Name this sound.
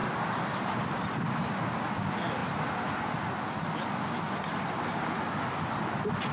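insects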